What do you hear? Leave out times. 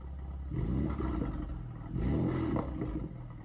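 2015 BMW M4's twin-turbo inline-six idling.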